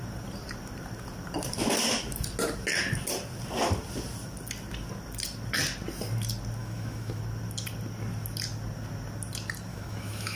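A person biting into and chewing something crunchy close to the microphone: a run of sharp crunches between about two and four seconds in, another near six seconds, then softer, sparser chewing.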